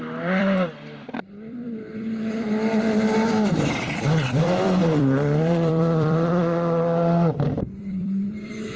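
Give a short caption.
Škoda Fabia R5 rally cars at full throttle on gravel, the turbocharged four-cylinder engines revving hard, their pitch climbing and dropping with the gear changes, and the tyres scrabbling on loose gravel. Several passes are cut together, so the sound changes abruptly a few times.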